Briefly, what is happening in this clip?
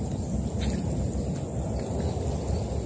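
Open-air ambience: a low, steady rumbling rush like wind on the microphone, with a thin, steady high insect whine and a few faint ticks.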